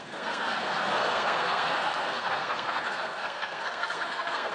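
Studio audience laughing, swelling up within the first half second and carrying on steadily.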